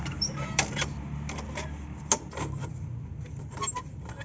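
Scattered light clicks and taps at irregular intervals over a steady low hum.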